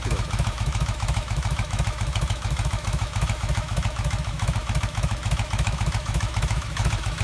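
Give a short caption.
Vintage Harley-Davidson Panhead V-twin idling steadily with an even, pulsing beat, running just after a successful kick start.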